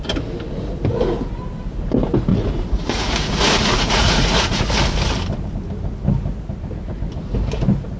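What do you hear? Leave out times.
Sporadic rustling, crinkling and light clicks inside a stationary car's cabin, with quiet stretches between.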